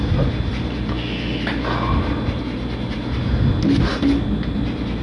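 Quick strokes of a drawing tool rubbing across a sheet of paper taped to a door. Two short, louder low sounds come about three and a half seconds in.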